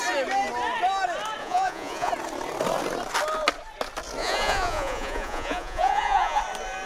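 Skateboard wheels rolling on a concrete bowl and grinding along the coping, the rumble strongest about halfway through, over voices and shouts from onlookers.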